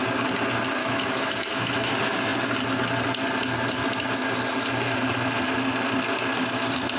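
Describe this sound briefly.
Motor-driven meat grinder running steadily as it grinds hard-coated mango candies into crumbs: an even mechanical hum with a few small clicks.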